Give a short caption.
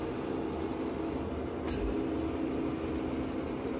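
LeBlond gap bed engine lathe's headstock gearing and spindle running with a steady gear whine.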